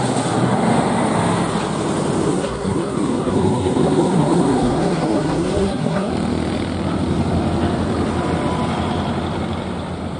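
Heavy diesel lowbed truck hauling a crawler crane driving past: engine and tyre noise that builds to its loudest about halfway through as the trailer goes by, then fades as the truck pulls away.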